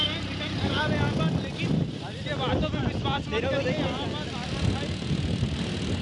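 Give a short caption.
Motorcycle running at road speed, with wind rushing over the microphone and voices talking over the noise.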